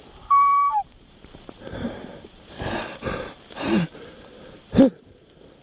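A man sobbing: a high, held whimper that drops at its end about half a second in, then wheezing, gasping breaths and short broken cries that fall in pitch, the last one near the end.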